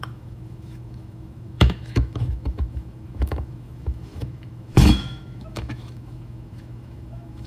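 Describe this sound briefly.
Kitchen items handled on a counter while a peanut butter and jelly sandwich is made.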